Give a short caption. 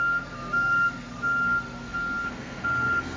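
Marine Travelift boat hoist driving with a sailboat in its slings: its diesel engine runs steadily while its travel alarm beeps over and over.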